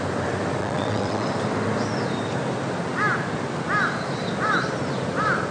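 A crow cawing four times at an even pace, about three-quarters of a second apart, over a faint steady background hum, with thin high chirps of small birds.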